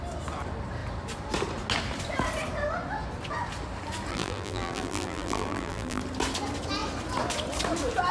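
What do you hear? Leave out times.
Tennis balls struck by racquets and bouncing on a hard court during a doubles point.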